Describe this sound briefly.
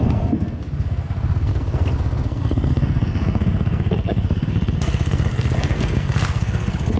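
Dirt bike engine running and being revved on a trail, its pitch rising and falling with the throttle.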